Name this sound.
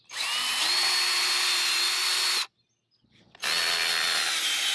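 power tool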